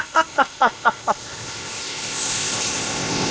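A man laughing in quick, even bursts for about a second and a half, then the hiss of a compressed-air paint spray gun building up and running steadily as it sprays black enamel onto a car body.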